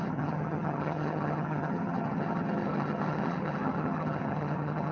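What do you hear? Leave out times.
Banger racing car's engine heard from inside the car under racing, revving up and falling back again and again as it accelerates and slows, with other cars' engines running close around it.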